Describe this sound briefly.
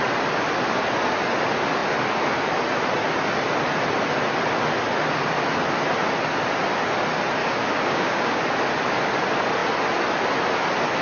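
Heavy rain pouring steadily as an even hiss.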